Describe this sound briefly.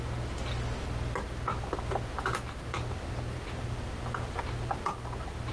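Irregular small metal clicks and taps of pliers against reel parts as a clip is worked into place on a D.A.M. Quick spinning reel's top assembly.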